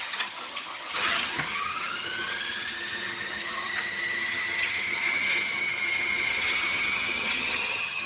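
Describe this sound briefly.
A few sharp knife chops on a wooden chopping board.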